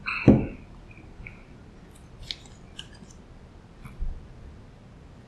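A metal tumbler set down on a table with a ringing clunk, followed by small crinkles and clicks of a paper wrapper as a pancake is lifted out of a bowl, a soft thump, and near the end a brief soft tearing as the pancake is pulled apart by hand.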